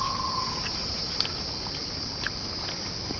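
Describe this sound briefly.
Forest ambience: a steady high-pitched insect drone throughout, overlaid by repeated trains of very fast, higher pulsing from another insect.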